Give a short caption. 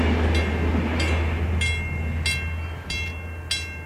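ADtranz DE2000 diesel-electric locomotive hauling an InterCity passenger train past.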